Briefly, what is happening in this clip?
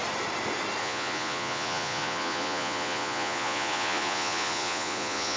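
Miele S8330 cylinder vacuum cleaner with a 2200 W motor running steadily while vacuuming carpet. Its high motor whine rises and falls slightly in pitch as the floor head is pushed back and forth.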